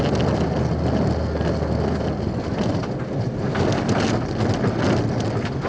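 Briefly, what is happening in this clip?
Mitsubishi Lancer Evolution VI rally car's turbocharged four-cylinder engine running hard, heard from inside the cabin, over the steady rumble and rattle of tyres on a gravel stage. A few sharp knocks cut through.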